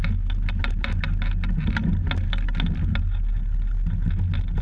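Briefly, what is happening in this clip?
Steady low rumble of wind and water on a camera fixed to a rowing double scull under way, with quick clicking and rattling throughout.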